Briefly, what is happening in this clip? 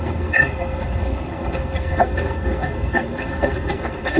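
Light clicks and scrapes of a screwdriver being handled against a ceiling fan's plastic motor housing.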